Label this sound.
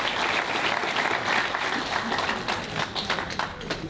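applause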